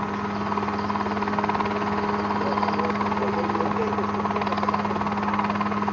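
Mosquito ultralight helicopter running, its engine and rotor making a constant, steady drone.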